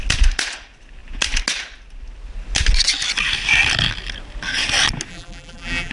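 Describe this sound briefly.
Several short high-pitched beeps.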